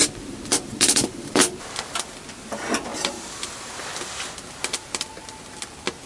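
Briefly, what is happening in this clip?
Wood fire crackling in a small steel wood stove.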